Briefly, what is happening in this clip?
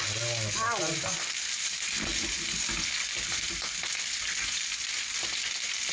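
Salmon fillets sizzling in hot oil in a frying pan, a steady high hiss. A few short knocks and scrapes come from a wooden spoon stirring sauce in a small saucepan.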